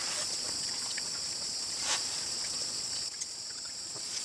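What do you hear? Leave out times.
Steady, high-pitched chorus of insects.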